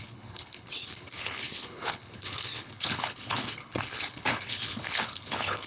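Irregular bursts of rustling, scraping noise, several a second, from a hand-held camera being swung about and rubbed while filming on the move.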